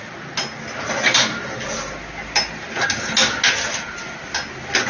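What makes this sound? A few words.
machine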